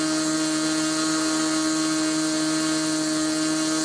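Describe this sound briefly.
Small model-airplane engine and propeller on a SIG Kadet LT-40 trainer, running during break-in with its needle valve just set.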